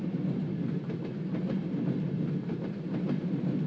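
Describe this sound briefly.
ÖBB Railjet passenger coaches rolling past close by, a steady rumble of wheels on rail with rapid irregular clicks.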